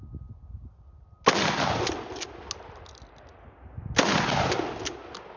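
Two 12-gauge shots from a Mossberg pump-action shotgun firing 3-inch 00-buckshot shells, about 2.7 seconds apart, each followed by a long rolling echo.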